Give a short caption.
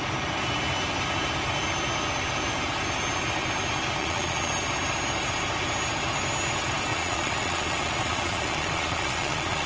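Diesel engine of a 2007 Freightliner Columbia semi idling steadily while its air system builds pressure to fill the rear suspension air bags.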